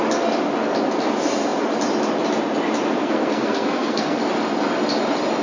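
A steady, even noise that holds at one level throughout, with a few faint ticks on top.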